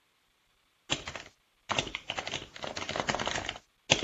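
Computer keyboard typing in rapid keystrokes: a short burst about a second in, then a longer run of typing from about two seconds until shortly before the end.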